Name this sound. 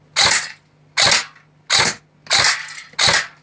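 airsoft gun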